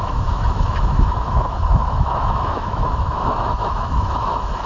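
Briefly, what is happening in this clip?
Wind rushing and buffeting over the microphone of a skier moving downhill, mixed with the hiss and scrape of skis sliding on groomed snow: a loud, steady rush that swells and eases a little but never stops.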